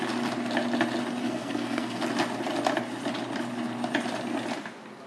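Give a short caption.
A few plastic clicks as the food processor's lid is fitted.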